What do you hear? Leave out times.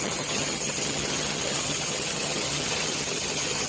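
Angle grinder with a cut-off disc cutting through the weld seams of a microwave oven transformer's laminated steel core.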